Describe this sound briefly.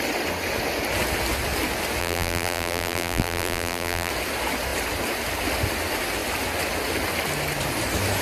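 Shallow, fast-flowing river riffle rushing steadily around the legs of a wading angler.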